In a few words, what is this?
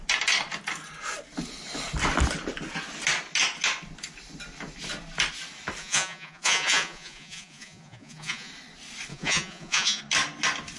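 power drill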